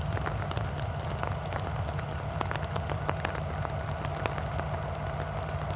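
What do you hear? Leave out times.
A lashup of diesel-electric freight locomotives runs steadily as a low engine drone with a steady whine above it, the train stalled on the grade for lack of power. Many small sharp ticks of raindrops sound over it.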